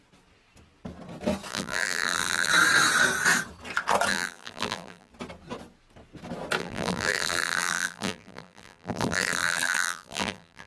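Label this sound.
tape dispenser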